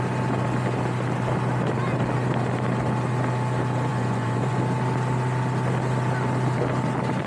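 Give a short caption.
Motorboat engine running steadily under way, a constant low drone with the rush of water and wind around the boat. Faint voices come through now and then.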